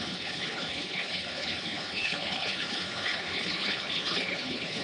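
Steam locomotive blowing off steam: a steady hiss that runs on without a break.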